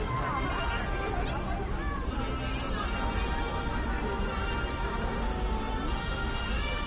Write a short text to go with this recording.
weihnachtsmarkt ambience mit hängenbleibender loop beschallung. geräusche von ständen und zubereitungsautomaten, einem karussel und stimmen, nachmittags, soundmap nrw - weihnachts special - der ganz normale wahnsinn, social ambiences/ listen to the people - in & outdoor nearfield recordings